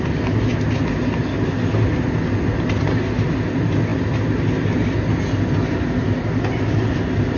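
A steady low hum, with light scrapes and taps of a wooden spatula stirring millet flour into water in a metal pan for dhido.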